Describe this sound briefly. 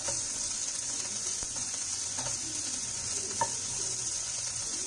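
Food frying in hot oil in a pan.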